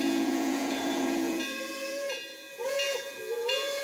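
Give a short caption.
Steam locomotive of the QJ 2-10-2 class (IAIS #6988) approaching.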